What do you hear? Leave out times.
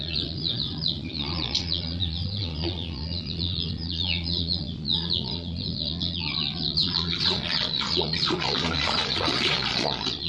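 Chickens clucking and peeping in the background, a dense run of short high chirps throughout, over a steady low hum. A few light splashes and knocks of water stirred by hand in a plastic basin.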